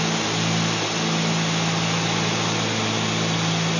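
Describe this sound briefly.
Cabin drone of a Cessna 310Q's two six-cylinder piston engines and propellers in flight on approach. The sound is steady, with a slow, regular rise and fall in level.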